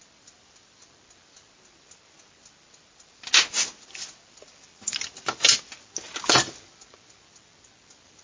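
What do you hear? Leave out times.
Handling noise.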